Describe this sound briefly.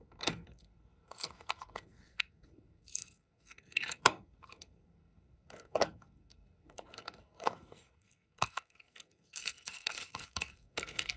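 Hands opening and handling small plastic containers: irregular clicks and taps from lids and caps, mixed with short bursts of rustling and crinkling.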